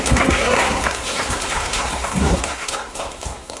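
A room full of people shifting and bowing down onto the floor: scattered, irregular knocks and thumps of knees, hands and bodies, with low murmured voices.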